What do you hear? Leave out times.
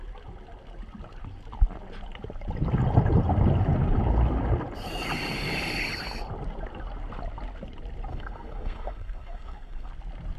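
Underwater breathing from a Spare Air mini scuba bottle, heard through a GoPro's waterproof housing.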